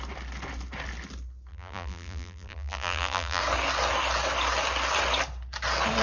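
Whole coffee beans rattling as they are poured into a hand coffee grinder. From about two and a half seconds in, the grinder is cranked and the beans crunch steadily between the burrs.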